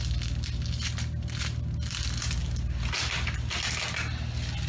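Plastic oven cooking bag crinkling as it is handled and unfolded, in clusters of crisp crackles from about two seconds in, over a steady low hum.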